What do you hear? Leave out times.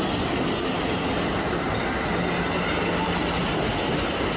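An NJ Transit train of Multilevel double-deck coaches rolling past at speed, a steady rumble of steel wheels on the rails.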